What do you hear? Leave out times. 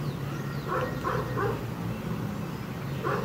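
A dog barking in the background.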